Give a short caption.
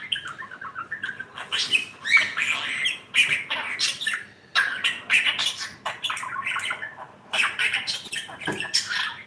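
Budgerigar chattering and warbling: quick runs of chirps and squawks in bursts, with short pauses between them.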